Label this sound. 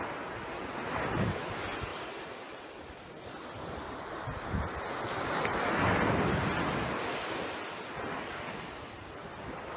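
ocean waves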